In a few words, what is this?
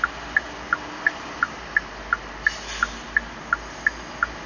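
turn signal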